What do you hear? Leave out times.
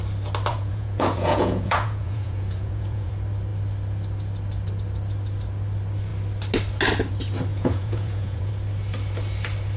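A sieve being tapped and shaken over a mixing bowl as flour is sifted into stiff cookie dough, giving runs of quick light clicks.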